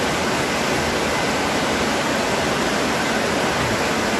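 Steady hiss of background noise, even and unchanging, with no distinct clicks or other events.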